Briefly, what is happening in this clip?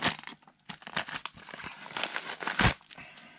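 Paper and plastic packaging crinkling and tearing as a mailed coin parcel is unwrapped by hand.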